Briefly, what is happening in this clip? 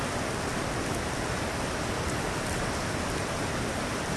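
Steady rain falling, an even, unbroken hiss with no thunderclap.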